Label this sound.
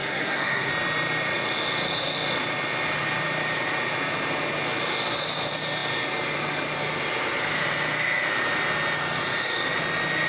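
spindle sander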